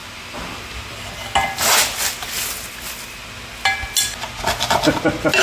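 Metal clinks and scraping as the propeller is worked off the splined propeller shaft of a Johnson 40 HP outboard's lower unit. There is a short scrape about one and a half seconds in, a clink with a brief metallic ring a couple of seconds later, then a quick run of small clicks and knocks near the end.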